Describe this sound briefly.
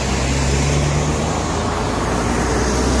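Road traffic passing close by: a string of cars and lorries going by one after another, each engine swelling and fading as it passes.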